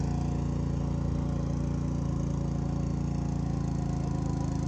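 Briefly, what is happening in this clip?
A 7.5 hp walk-behind power weeder's engine running steadily under load as its tines work through a paddy field.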